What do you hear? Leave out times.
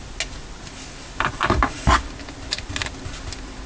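Small hard-plastic Plus-Plus building pieces clicking as they are pressed together and handled.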